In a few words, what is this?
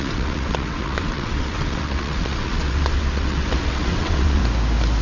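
road traffic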